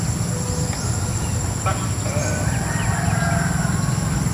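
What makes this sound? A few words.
rooster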